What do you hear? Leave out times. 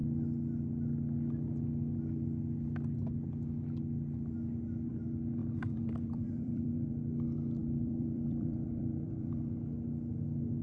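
Boat motor running with a steady low hum.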